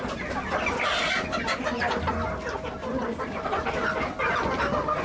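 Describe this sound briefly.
A crowded flock of desi (local breed) chickens clucking and calling at once, many short calls overlapping throughout.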